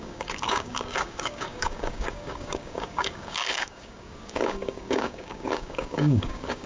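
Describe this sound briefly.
Close-miked eating: wet chewing with many crisp clicks, and crunchy bites into raw green bird's-eye chilies.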